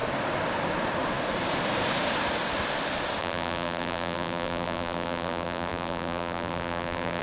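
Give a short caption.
Shallow surf washing over sand.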